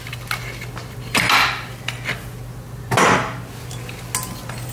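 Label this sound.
power drill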